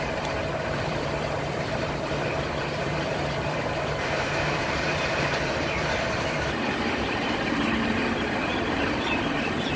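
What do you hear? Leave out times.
Wooden spoon stirring spinach in a clay cooking pot, knocking against the pot a few times.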